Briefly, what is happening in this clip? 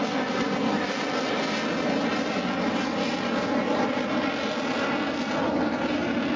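Airplane engine drone from an aircraft in flight, steady and continuous, its pitch drifting slowly as it moves.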